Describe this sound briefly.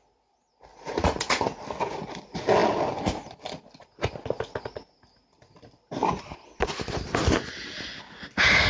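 Scissors cutting through the tape on a cardboard shipping box, with the box and plastic packaging being handled: scraping, rustling and crinkling in irregular bursts with silent gaps between, and a few sharp clicks.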